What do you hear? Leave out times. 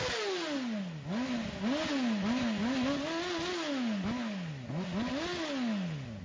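Sport motorcycle engine revved over and over through its underseat exhaust.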